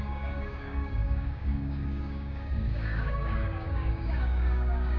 walking on the Road, Traffic Sound, Various shops voices, Walking towards the park direction